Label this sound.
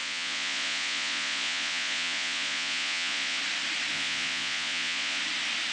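water, birds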